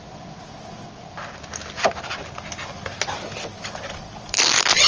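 A book being slid out from between others on a shelf: faint rustling and a few light ticks, then near the end a loud, brief rubbing scrape of the book against its neighbours.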